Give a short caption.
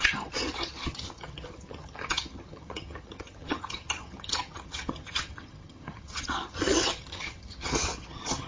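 Biting and chewing a braised pork knuckle: irregular mouth clicks and the sounds of meat and skin being chewed.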